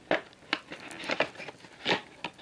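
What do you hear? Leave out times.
Cardboard packaging rustling and scraping as hands work a plastic remote controller out of a card insert, with scattered light clicks and taps.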